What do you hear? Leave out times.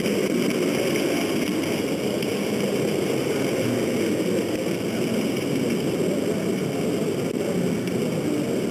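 Running noise of an H0 model locomotive's electric motor and gearing, heard close up from an onboard camera as the train rolls along the track.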